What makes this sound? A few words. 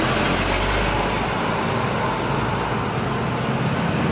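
road traffic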